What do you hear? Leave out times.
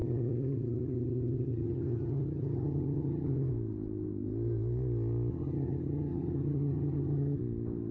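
SSR 125 pit bike's single-cylinder four-stroke engine running under way, the revs rising and falling over and over with throttle and gear changes.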